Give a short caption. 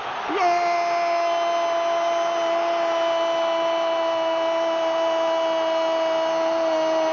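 Male Spanish-language radio football commentator's goal cry.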